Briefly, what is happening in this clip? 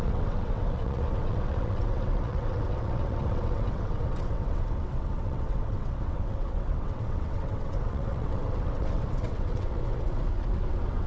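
Heavy Peterbilt 389X tow truck's diesel engine droning steadily at highway cruise, heard from inside the cab with road and tyre noise.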